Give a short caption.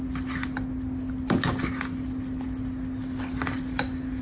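Crab pieces simmering in a thick coconut curry sauce in a pan, with irregular sharp clicks and pops from the sauce and a spoon knocking against the pan, over a steady low hum.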